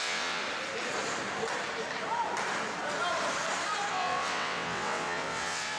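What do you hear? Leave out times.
Sounds of an ice hockey game in an indoor rink: scattered voices of spectators and players over a steady din, with repeated thuds and slams of the puck, sticks and players against the boards.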